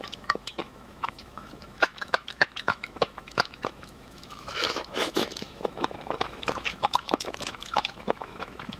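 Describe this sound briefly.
Close-miked eating sounds: crunching bites and wet chewing as a large prawn is bitten into and eaten, with many sharp crackles throughout.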